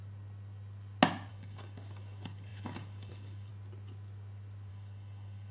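A single sharp knock about a second in, then faint clicks and scratches as a knife blade slits the seal sticker on a cardboard smartphone box, over a steady low hum.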